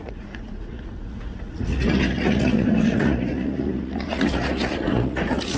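Metro train stopped at an underground station, with its doors open and passengers stepping off onto the platform. From about two seconds in there is a louder stretch of rumble and clatter with scattered knocks.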